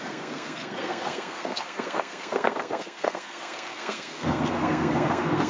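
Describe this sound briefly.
A hooked fish splashing at the surface beside a boat, with wind noise on the microphone and a few sharp splashes.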